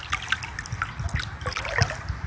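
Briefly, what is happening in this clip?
River water flowing and trickling around a person wading in the current, with a few short louder moments.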